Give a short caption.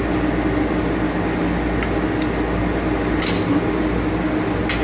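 Steady mechanical hum in the room, with light clicks and clinks from a glass pan lid with a metal rim and its handle being handled.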